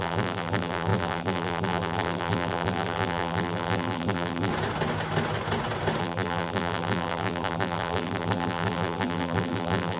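Small portable electric sewing machine running steadily, its needle stitching at a fast, even rhythm over a steady motor hum while a narrow rolled hem is sewn.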